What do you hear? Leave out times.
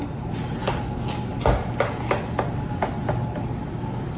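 Metal tongs and a knife clicking and tapping against a metal roasting pan while cooked pork butt is sliced in it: a string of short, irregular taps.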